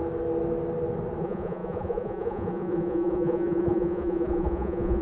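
A steady machine drone with several held tones over a low rumble, the main tone growing stronger about two and a half seconds in.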